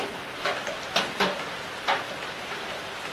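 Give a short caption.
Steady rain falling on leaves: an even hiss with frequent irregular louder drops tapping close by, some sharper than others.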